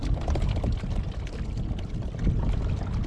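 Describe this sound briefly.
Wind buffeting the microphone on a kayak at sea, a constant low rumble, with many small knocks and taps from handling fishing gear and fish on the boat.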